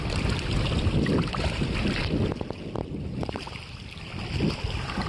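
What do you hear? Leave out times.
Wind gusting on the microphone over small waves lapping at a lake's edge.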